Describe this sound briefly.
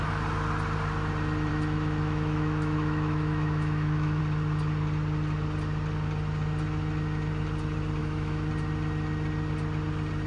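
Tow truck's engine idling steadily, a constant low hum.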